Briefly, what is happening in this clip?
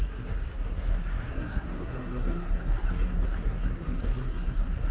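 City street traffic.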